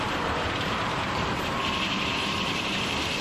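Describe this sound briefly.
Steady din of a sawmill: the circular head saw and mill machinery running.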